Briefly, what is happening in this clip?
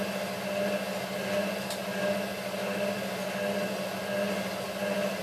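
Hotpoint 9530 washing machine in its distribution drain: the drain pump hums steadily while the drum turns the wet load.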